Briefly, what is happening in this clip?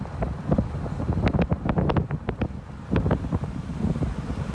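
Wind buffeting the microphone of a camera moving along a road, a steady low rumble broken by irregular crackles and pops.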